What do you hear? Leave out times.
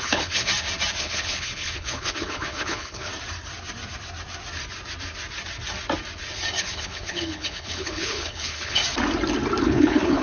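Household cleaning with water: water running and splashing while a surface is scrubbed and rubbed, with many small clicks and scrapes.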